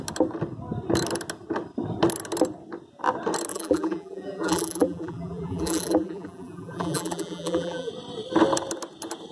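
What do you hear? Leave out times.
Ratchet wrench clicking repeatedly, with short quick runs of clicks, as it turns a socket to tighten a side mirror's mounting nuts. A steady low hum sits underneath.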